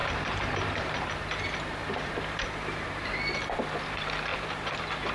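Cable winch hauling a heavy sandstone grindstone up a loading ramp over wooden rollers: a steady low hum with many irregular clicks and knocks.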